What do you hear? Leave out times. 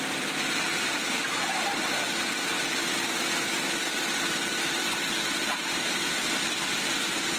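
Ballast shoulder-cleaning machine at work: its engines running and the digging wheel chewing through trackside ballast, a loud, steady mechanical din with a few faint held tones.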